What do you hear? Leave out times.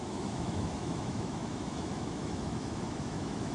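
Big surf breaking and washing up a sandy beach: a steady rush of water noise that swells and eases.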